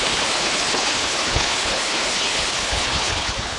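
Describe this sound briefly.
Wind blowing through riverside trees, a steady rustle of leaves, with a few short low buffets of wind on the microphone.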